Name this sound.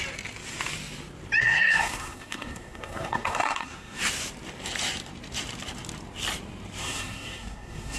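cat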